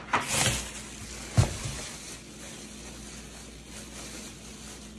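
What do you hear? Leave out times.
Thin plastic shopping bag crinkling and rustling as fingers work at a tight knot in its handles.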